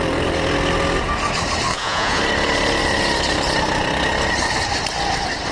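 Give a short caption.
Go-kart engine heard onboard, its pitch falling and rising repeatedly as the kart slows for corners and accelerates out of them.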